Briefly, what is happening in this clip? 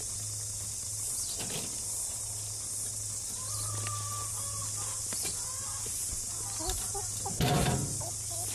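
Chickens clucking now and then over a steady, high insect chorus.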